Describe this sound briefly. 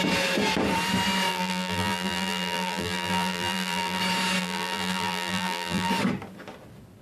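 Power drill with a 3/16-inch bit running at a steady whine as it bores through a plastic trash can lid.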